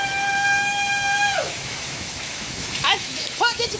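Heavy wind-driven rain from a severe thunderstorm, a steady rushing noise. Over it, a person holds one long high-pitched call for about a second and a half at the start, and short vocal sounds come near the end.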